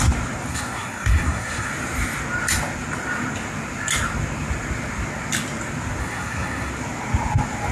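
Small eating and tableware sounds at a table: about six light clicks and knocks, scattered and spread out, the one about a second in with a soft thump, over a steady low hum.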